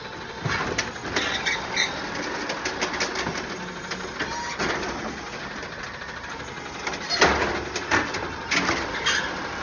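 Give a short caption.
Autocar automated side-loader garbage truck at work: its engine runs steadily with pitch rising and falling, under a dozen or so sharp bangs as the arm grabs carts and knocks them out into the hopper.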